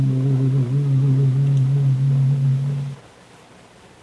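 A cappella voices holding a final low, steady note, cutting off about three seconds in and leaving faint room noise.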